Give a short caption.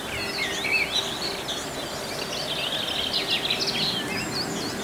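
Small birds chirping and singing on and off over a steady outdoor background hiss and faint hum.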